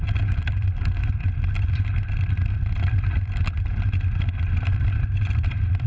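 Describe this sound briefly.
Steady low rumble of a Trek Langster road bike rolling over a gravel trail, picked up by a handlebar-mounted camera: tyre noise and wind on the microphone, with frequent small clicks and rattles as the bike jolts over the surface.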